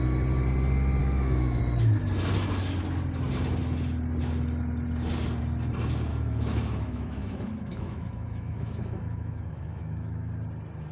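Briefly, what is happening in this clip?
Diesel bus engine heard from inside the saloon, pulling hard with a high whistle from a leaking turbo.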